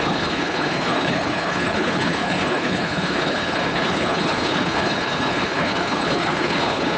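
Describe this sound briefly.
UNISIG B700 BTA deep hole drilling machine running under cut: a steady, dense machining noise with faint steady whine tones.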